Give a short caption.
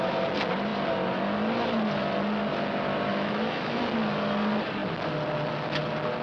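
Rally car engine at full throttle, heard from on board: its note climbs, drops and climbs again with each gear change and lift.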